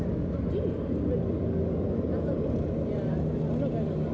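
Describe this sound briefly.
Steady wind rumble on the microphone of a camera carried high up on a Mondial Turbine fairground ride, with indistinct riders' voices throughout.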